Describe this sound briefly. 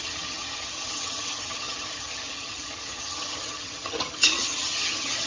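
Chopped spinach sizzling in hot oil in a pressure cooker pan, the sizzle slowly dying down.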